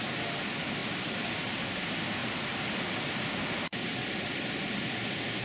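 Steady rushing hiss of a small indoor waterfall, with a brief dropout about four seconds in.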